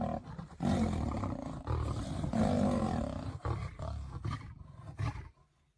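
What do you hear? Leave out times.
A lion and a tiger fighting, roaring over and over almost without pause.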